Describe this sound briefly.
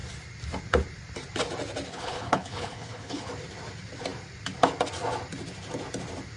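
Metal spoon pressing and scraping a buttery biscuit-crumb base into a metal springform cake tin: irregular scrapes with a few sharp clicks.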